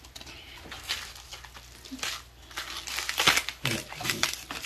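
Green onion stalks being cut and handled over a pot of raw vegetables: crisp snips and leafy rustling, the loudest about three and a half seconds in.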